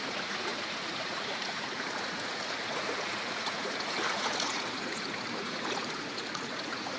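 Shallow forest stream flowing steadily, a continuous babble of running water.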